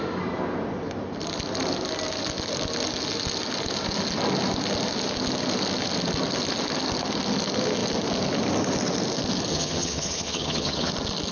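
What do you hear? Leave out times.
A small electric motor spinning plastic pulley discs that drive a long rubber belt.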